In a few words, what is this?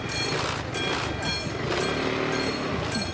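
crossing bell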